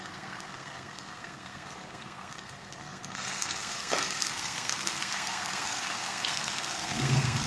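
Beef kofta balls shallow-frying in hot oil in a frying pan: a steady sizzling hiss with fine crackling, faint at first and louder from about three seconds in.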